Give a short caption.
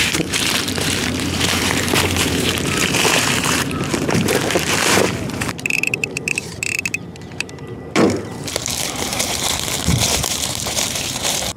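Clear plastic shrink wrap crinkling and tearing as it is cut and peeled off a small plastic box.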